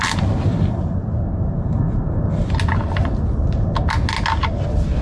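Light clicks and taps of hand-tool work at an oil pan drain plug, a few near the start and a cluster about four seconds in, over a steady low hum.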